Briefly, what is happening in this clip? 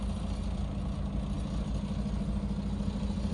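Scania R 500 tractor unit's 13-litre straight-six diesel idling steadily, with a couple of faint clicks.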